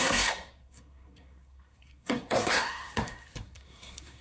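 Cordless drill running a pilot bit through a galvanized steel plate in short bursts: one right at the start, and another about two seconds in, with a few sharp knocks.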